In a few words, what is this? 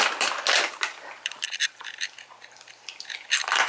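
dog chewing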